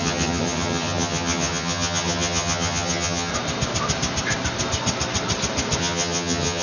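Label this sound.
sieve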